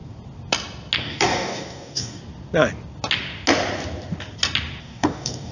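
Snooker balls clicking: the cue tip striking the cue ball and balls knocking into one another and the cushions, a string of sharp clicks. The two loudest ring briefly.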